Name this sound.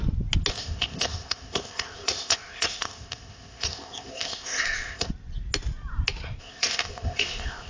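hammer on shell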